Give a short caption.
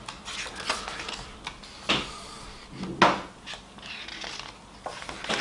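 Pages of a hardback booklet being turned and smoothed down by hand: soft paper rustles and brushes with a few sharper flicks.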